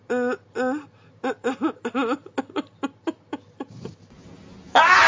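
A woman's high-pitched laughter, a run of short rising-and-falling syllables that speeds up before dying away. Near the end, a loud burst of hissing noise starts abruptly.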